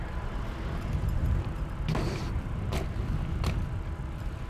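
A BMX bike rolling over a concrete sidewalk: a steady low rumble of tyres and wind, with three sharp knocks about two, three and three and a half seconds in, the first one the loudest.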